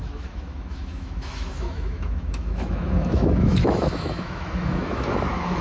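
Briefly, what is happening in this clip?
Steady low drone of a car ferry's engines heard from inside the ship.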